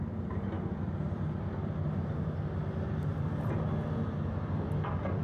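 Diesel engine of an amphibious pontoon excavator running steadily as it works, with a few light knocks in the second half.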